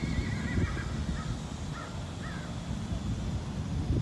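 A horse whinnying faintly: a high, wavering call that breaks into a few short rising-and-falling notes, ending about two and a half seconds in.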